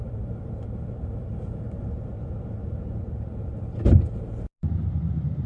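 Car on the move, a steady low rumble of engine and road noise. One sharp loud knock comes about three and a half seconds in, then the sound drops out for an instant and returns as a louder, deeper rumble.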